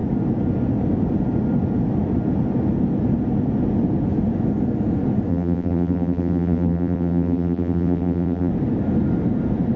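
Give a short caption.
Steady jet engine and airflow noise of an Airbus A321 heard inside the cabin on its approach, an even low rush with no change in level. A faint thin high tone comes and goes above it.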